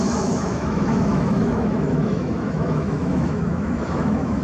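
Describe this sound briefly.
Jet engines of an Avianca Cargo Airbus A330 freighter at climb power just after takeoff.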